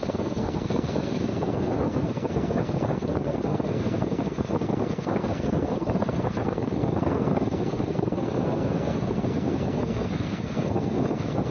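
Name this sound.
train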